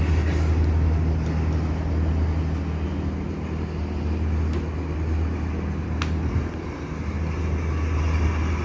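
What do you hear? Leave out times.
A steady low hum of background noise.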